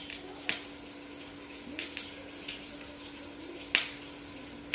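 Stick electrode being tapped and scratched on steel to strike an arc with a small 450-watt electric welder: short, sharp arc crackles that do not hold, the loudest about four seconds in, over a steady low hum.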